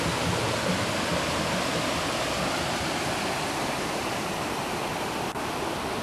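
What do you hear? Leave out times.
Spring water rushing down a mossy rock cascade: a steady, even rush of water.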